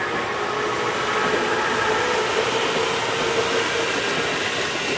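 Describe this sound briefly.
JR Kyushu 811 series electric train running along the track, its traction motors whining over wheel and rail noise.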